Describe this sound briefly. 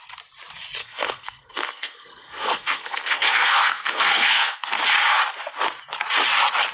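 Crunchy shaved ice being bitten and chewed and scraped by a metal spoon in the bowl.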